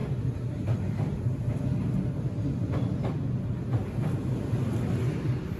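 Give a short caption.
Passenger train carriages rolling past at very close range: a steady low rumble with scattered clicks and clacks from the wheels on the track.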